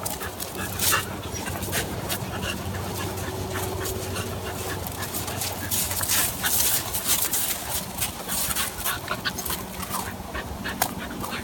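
Corgi panting quietly, with scattered light crunches of snow.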